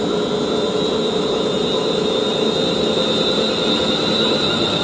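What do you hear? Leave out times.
London Northwestern Class 350 Desiro electric multiple unit moving along the track.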